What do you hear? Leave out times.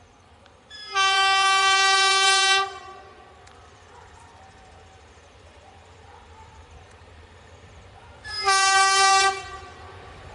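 Horn of an approaching GEK-class diesel locomotive: two steady one-pitch blasts.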